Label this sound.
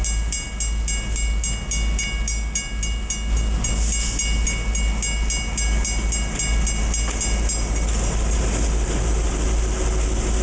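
locomotive horn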